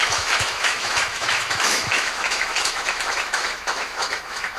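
Audience applauding: many hands clapping at once, dying away just before the end.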